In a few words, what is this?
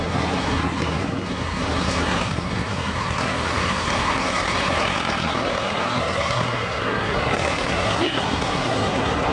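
tractor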